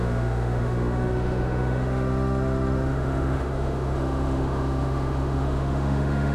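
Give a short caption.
Yamaha R15M single-cylinder engine running through a loud aftermarket exhaust while riding. The revs drop and climb again a few times between stretches of steady running.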